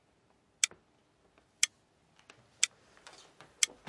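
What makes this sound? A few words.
clock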